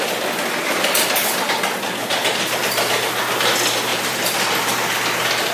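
Sectional garage door with a broken spring being pulled shut by hand, its rollers rattling steadily along the tracks.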